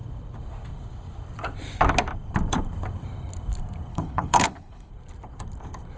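Storage shed's double doors being pushed shut by hand: a run of knocks, clatters and rattles starting a little under two seconds in, the loudest about four and a half seconds in.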